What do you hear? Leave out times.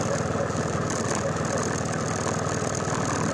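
Motorcycle engine running steadily under way, picked up by a phone clamped in a handlebar holder.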